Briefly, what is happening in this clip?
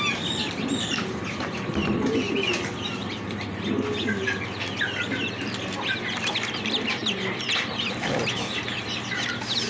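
Young chickens clucking and cheeping, with many short high peeps, over a steady low hum.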